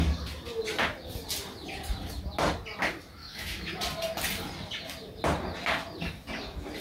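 A few short chirps from a caged songbird, among scattered knocks and thumps of someone moving about the room.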